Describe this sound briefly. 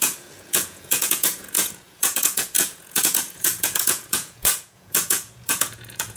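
Two Beyblade Burst tops, Caynox C3 4Flow Bearing and Cognite C3 6Meteor Trans, spinning in a plastic stadium and clacking together again and again in uneven runs of sharp hits.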